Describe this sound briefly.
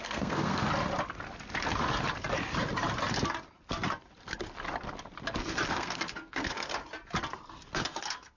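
Empty aluminium drink cans and plastic bottles clattering and crackling as they are scooped by hand out of a woven plastic sack and dropped into a cardboard box, in irregular bursts with short pauses.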